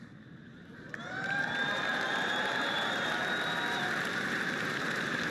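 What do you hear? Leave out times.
Large audience applauding and cheering, with some whoops.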